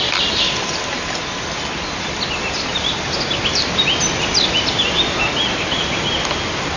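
A small bird chirps in quick, high, short notes for a few seconds mid-way, over a steady outdoor hiss. A sharp click sounds right at the start.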